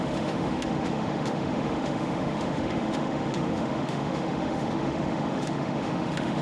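Irregular small mouth clicks of someone chewing a jalapeño pepper, over a steady background noise.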